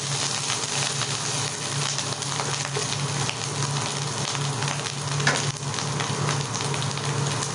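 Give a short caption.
Diced carrot, ham, hot dog, mushrooms and chicken frying in oil in a non-stick frying pan: a steady sizzle full of small crackles.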